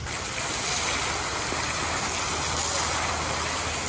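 Fountain jets spraying and splashing into their basin: a steady, even hiss of falling water that starts abruptly a moment in.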